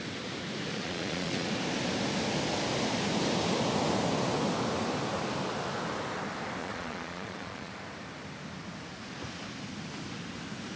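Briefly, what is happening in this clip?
Heavy surf breaking on a sand beach from a sea still rough after a storm.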